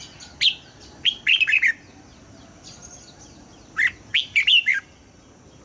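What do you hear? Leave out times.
Red-whiskered bulbul singing.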